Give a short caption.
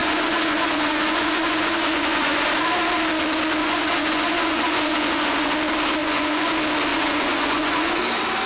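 Bag-type workshop dust collector running: a loud, steady drone of motor and fan with a constant hum and a rush of air.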